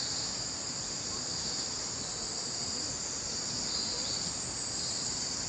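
Steady chorus of insects, a continuous high-pitched drone that does not change.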